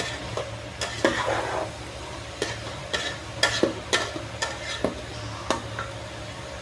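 Metal spatula stirring and scraping vegetables around a metal cooking pot, with a dozen or so irregular knocks against the pot's sides and bottom, over a low sizzle of sliced flat beans and potatoes sautéing in spiced oil.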